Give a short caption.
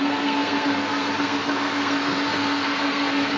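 Jet airliner engines running steadily: an even roar with a strong low hum and a fainter higher whine, holding level throughout without rising or falling.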